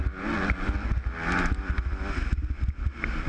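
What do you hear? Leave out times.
Motocross bike engine revving hard and easing off again and again as it races over a dirt track, the pitch rising and falling throughout. Heard from a helmet camera, with heavy wind buffeting on the microphone.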